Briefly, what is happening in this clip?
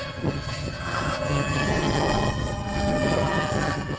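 Electric RC model planes, a FunJet pusher jet and a flying wing, flying past with a high motor-and-propeller whine. The pitch rises and falls over and over as they pass and change throttle, and at times two whines sound together.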